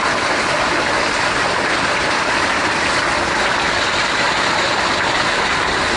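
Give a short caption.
Steady rushing hiss of water falling from a thin waterfall.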